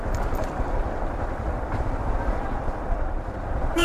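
Royal Enfield Himalayan's single-cylinder engine running steadily under way on its stock exhaust, with road and wind noise. A short beep near the end.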